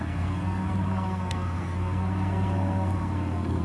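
Airboat engine and propeller droning steadily as the airboat approaches.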